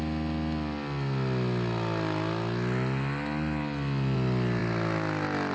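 An unmounted Audio Legion Javelin 12 subwoofer playing a deep bass line, rich in overtones, whose pitch slides down, up and down again over a few seconds.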